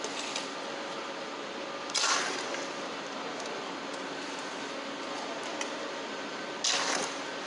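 Hand scoop scraping up fresh concrete and tipping it into a metal measure: two short, loud scrapes about five seconds apart, with a few light clicks before the first, over a steady mechanical hum.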